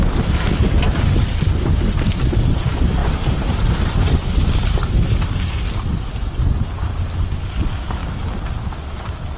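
Wind buffeting the microphone of an action camera mounted on the outside of a pickup truck, a heavy low rumble, as the truck rolls along a dirt trail over packed earth and dry leaves with scattered small clicks. The higher hiss eases about five and a half seconds in.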